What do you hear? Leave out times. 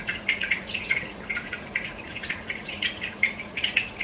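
Aquarium aeration bubbling: a stream of air bubbles rising through the tank water and breaking at the surface, a continuous irregular patter of small plops and drips. A steady low hum runs underneath.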